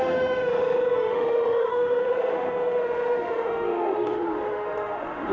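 A person's long, drawn-out yell held on one pitch for about four seconds, trailing off about four and a half seconds in.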